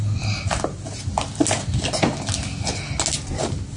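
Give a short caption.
Hands kneading and squashing soft, gluey homemade slime.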